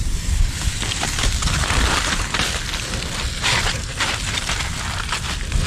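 Cinnamon rolls sizzling in a cast iron skillet over a campfire: a dense, crackly hiss full of small pops that starts suddenly.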